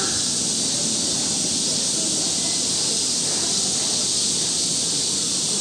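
A crow cawing twice in quick succession near the start, over a steady high hiss.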